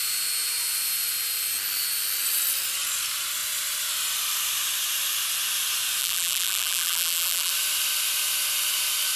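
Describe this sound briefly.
Angle grinder with a 112 mm disc under a water-fed dust shroud, wet-cutting into brick: a steady hissing cut over the motor's whine. The whine dips and rises in pitch as the cutting load changes.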